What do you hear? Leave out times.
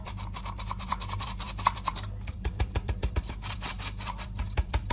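Handheld mechanical flour sifter being worked over a bowl: a rapid, even clicking-rasping of its mechanism as flour falls through the mesh.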